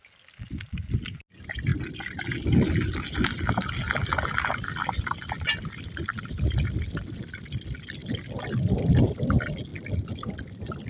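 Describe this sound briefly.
Pork bagnet (boiled pork belly) deep-frying in a wok of hot oil: a dense, steady sizzle full of small pops.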